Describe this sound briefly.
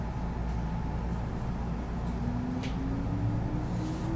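Interior running sound of a JR West 221 series electric multiple unit.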